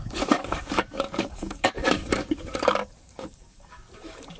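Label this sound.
water splashing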